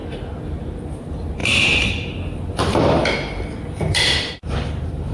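Three sharp clacks of hard objects striking, about a second and a quarter apart, each with a brief ringing tail.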